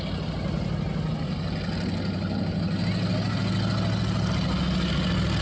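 A car engine running steadily at low speed, gradually growing louder.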